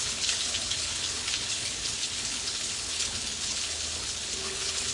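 Sardines frying in oil in a cast-iron skillet: a steady sizzle dotted with small crackles and pops.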